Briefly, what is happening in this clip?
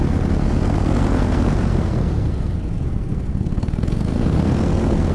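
Paramotor's two-stroke engine and propeller running steadily under power, heard from the pilot's seat with wind rushing past.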